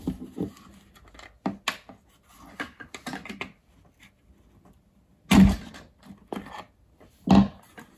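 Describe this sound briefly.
Handling noise of a Stanley hot glue gun's plastic housing and hand tools on a workbench: scattered clicks, knocks and rattles with brief bouts of rubbing.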